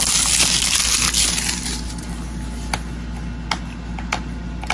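Plastic shrink wrap crinkling as it is ripped and peeled off a DVD case, followed by a few light, separate clicks as fingers pick at the case's security sticker.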